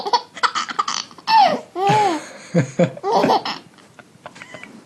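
Three-month-old baby laughing in a string of short bursts for about four seconds, then falling quiet.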